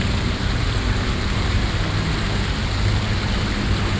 Renai Road, Da'an District - Walking through the partition Island
Walking through the partition Island, Traffic noise